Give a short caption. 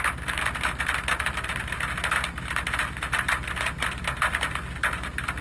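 Rain pattering on the hood-mounted camera and the car's bonnet: a dense, irregular ticking over the low, steady hum of the car's idling engine.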